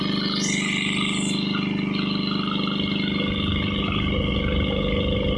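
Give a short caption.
Pumpboat engine running steadily at cruising speed, an even drone with water rushing past the hull.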